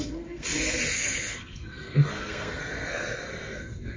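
A man's audible breathing: a noisy breath lasting about a second, starting about half a second in, then a short low vocal sound at about two seconds.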